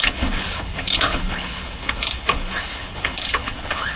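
Half-inch-drive ratchet on a 15/16 socket, clicking in short runs as it is swung back and forth to turn the crankshaft of a 5.3 L LS V8 and bring a piston up to top dead center. There are about five separate bursts of clicking over a low steady hum.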